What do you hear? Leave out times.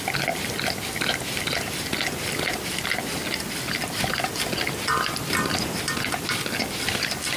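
A dog licking and mouthing a muffin treat in a stainless steel bowl: many small, irregular wet clicks and ticks of tongue and teeth.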